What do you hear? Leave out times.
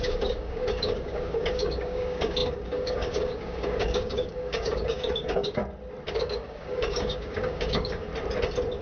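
Old reel-type rock picker at work: its rotating steel tine reel clatters.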